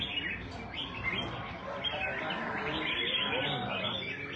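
Red-whiskered bulbuls singing and chirping, several phrases overlapping with no break.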